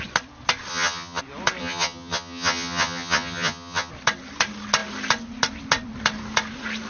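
A scythe blade being peened: a steady run of sharp metal hammer taps on a small anvil, about three a second, hammering the edge thin for sharpening. The taps stop near the end, with voices talking in the background.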